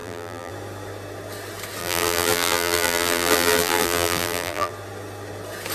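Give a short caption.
Industrial Singer 191D-30C lockstitch sewing machine with its motor humming steadily.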